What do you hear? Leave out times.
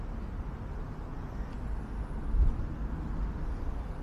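Wind rumbling on the microphone.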